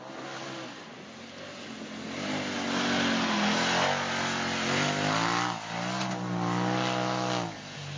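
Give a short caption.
Polaris side-by-side UTV engine revving hard over and over, its pitch climbing and falling with each throttle burst.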